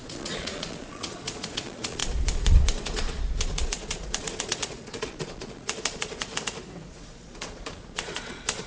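Typewriter being typed on: fast, uneven key strikes with short pauses between runs. A low thump about two and a half seconds in is the loudest sound.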